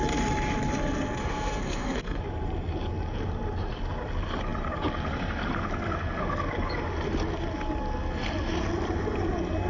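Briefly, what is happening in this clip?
Electric RC scale truck driving over rough ground: its brushed 550 motor and gearbox whine under a steady running noise, with a few sharp knocks.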